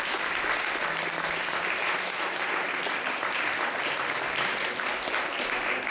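Audience applauding: steady, dense clapping from a hall full of people.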